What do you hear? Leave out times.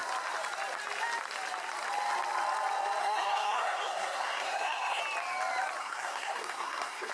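Audience applauding steadily after a concert, with voices calling out over the clapping.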